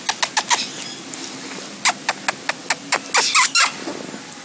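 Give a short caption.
Pomeranian puppy giving high, squeaky yips and little barks in quick bursts.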